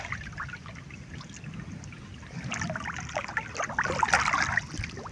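Otters swimming and playing in shallow ditch water: light splashing and sloshing, getting busier about halfway through, with a short pitched call near the end.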